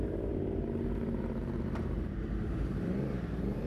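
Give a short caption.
Superbike inline-four engines running just above idle, with repeated throttle blips that rise and fall in pitch, revved for show.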